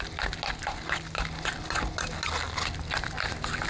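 A spoon stirring a thick cream cheese and mozzarella filling in a stainless steel bowl, clinking against the metal about three to four times a second.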